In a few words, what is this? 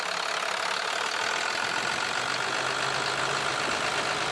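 diesel engine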